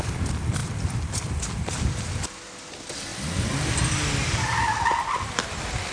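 A car drives up, its engine revving up and then dropping, and its tyres squeal briefly as it brakes to a stop about five seconds in. Before that, the first two and a half seconds hold a loud low rumble with thuds.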